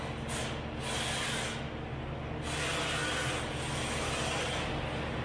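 MST rear-wheel-drive RC drift car's tyres sliding on a concrete floor: a scrubbing hiss that swells and drops in several surges with short gaps, over a low steady hum.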